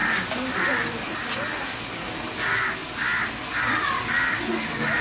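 Crows cawing repeatedly, about seven short harsh caws: two at the start, then a pause, then a run of caws roughly every half second, over a low murmur of voices.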